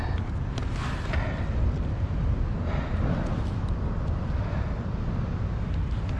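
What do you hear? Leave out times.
A steady low outdoor rumble.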